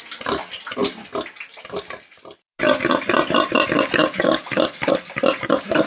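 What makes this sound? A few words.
pig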